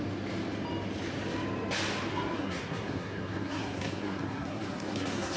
Ackerstraße, Mitte, Berlin, Deutschland - Ackerhalle, Ackerstraße, Berlin - supermarket ambience
Ackerhalle, Ackerstraße, Berlin - supermarket ambience. [I used an MD recorder with binaural microphones Soundman OKM II AVPOP A3]